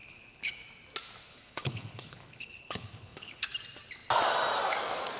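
Badminton rally: sharp cracks of rackets hitting the shuttlecock and short squeaks of court shoes. About four seconds in, crowd noise from the arena rises suddenly and loudly.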